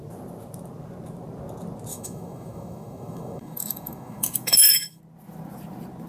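Sharp metallic clinks with a brief ringing, loudest about four and a half seconds in, as a steel combination wrench knocks against the nut and small steel sprocket it is tightening. Under them, a faint steady hum.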